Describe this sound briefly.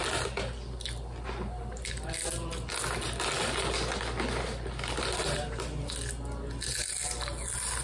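Crisp chips crunched between the teeth while chewing, mixed with the crinkling of the foil snack bag as a hand reaches into it, in a run of short, uneven crackles.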